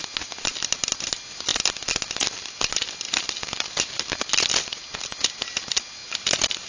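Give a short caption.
Scattered small clicks and taps of wiring parts and hand tools being handled on a wooden workbench: an electrical cord, a metal switch box and its parts.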